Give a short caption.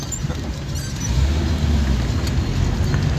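Car driving on a rough dirt road, heard from inside the cabin.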